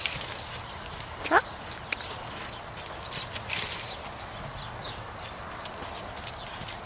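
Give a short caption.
Hoofbeats of an unshod Thoroughbred mare cantering loose on sand footing.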